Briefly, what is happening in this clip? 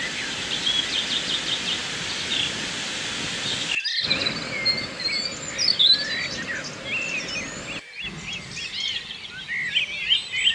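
Many birds chirping and singing together, quick overlapping calls throughout.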